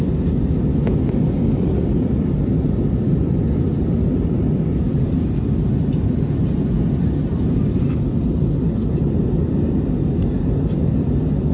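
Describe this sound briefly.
Airliner cabin noise during the climb after takeoff.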